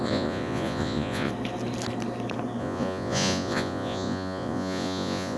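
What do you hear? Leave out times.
Handling noise from a handheld phone camera: scattered light clicks and taps.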